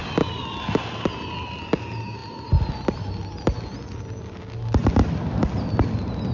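Fireworks going off: a scattered string of sharp bangs, thickest about five to six seconds in, with high whistles gliding in pitch from the shells.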